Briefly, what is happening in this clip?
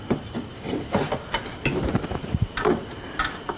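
Hand ratchet clicking in short quick runs as the headlight mounting bolts are driven, with scattered knocks and rubbing of tools against metal and plastic. A faint steady high tone runs underneath.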